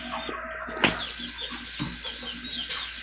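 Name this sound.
birds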